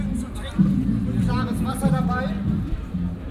11.10.2008 13:40 Demonatration gegen Vorratsdatenspeicherung und Überwachungsstaat
demonstration against governmental data storage and surveillance
Berlin, Germany, 11 October 2008